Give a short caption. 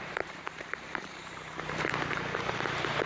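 Heavy rain falling, with single drops striking close by as sharp, irregular ticks over a steady hiss.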